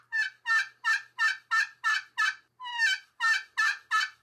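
Anodized aluminum turkey pot call, with the larger hole in its back, worked with a striker: a run of short turkey yelps, about two and a half a second, a brief break a little past halfway, then a second run of yelps.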